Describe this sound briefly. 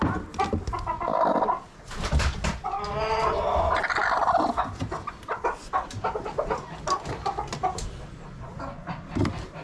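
Hens clucking and squawking in a coop.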